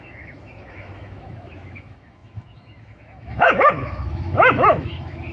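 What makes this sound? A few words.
dog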